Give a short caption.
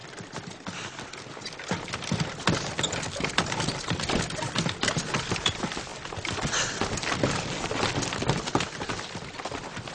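A horse walking, its hooves clopping, among a steady clatter of many small knocks on a rough track.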